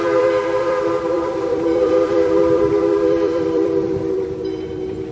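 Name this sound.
train horn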